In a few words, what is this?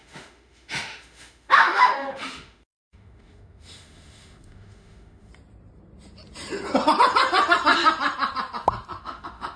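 laughter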